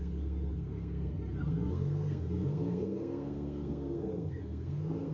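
Demolition derby cars' engines revving over a steady low engine rumble, several engine notes rising and falling in overlapping arcs.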